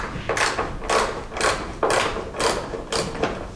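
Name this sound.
screwdriver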